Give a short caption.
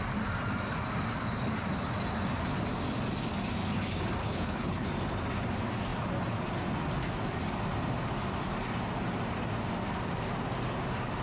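Big Thunder Mountain Railroad mine-train coaster running through a dark tunnel: a steady rumble of wheels on track.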